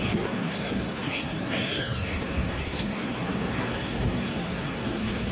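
Wild birds calling in a marsh: scattered short high chirps throughout, and about one and a half seconds in one longer call that rises and then falls, over a steady background hiss.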